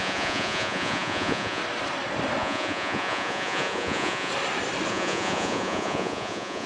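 Boeing 737-900ER's CFM56-7B turbofan engines at approach power as the jet passes low over the runway to land: a steady, loud jet rush.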